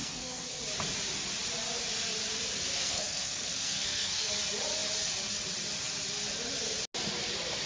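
Steady hiss of a large building's background noise, with faint distant voices under it; the sound cuts out for an instant near the end.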